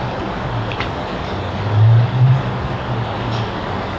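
Low, steady hum of an idling vehicle engine that swells louder for about half a second around two seconds in, with a faint click about a second in.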